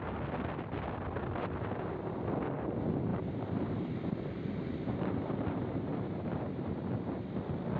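Steady, loud wind rushing over the microphone of a camera carried along a road on a moving vehicle.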